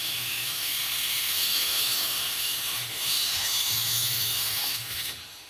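Corded angle grinder with a cut-off wheel cutting into the steel panel of an ATM cabinet near its lock: a loud, steady grinding hiss over the motor's hum. The cut stops about four and a half seconds in and the sound drops away.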